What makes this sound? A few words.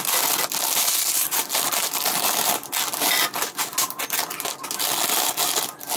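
chip bag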